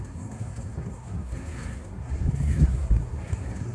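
Wind buffeting the microphone of a camera carried on a moving bicycle, a low rumble that swells in uneven gusts about two and a half seconds in.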